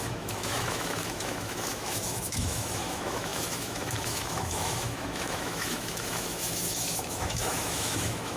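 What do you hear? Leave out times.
Hands crushing, squeezing and rubbing loose powdered gym chalk, a steady crumbly rustle broken by a few sharper thuds.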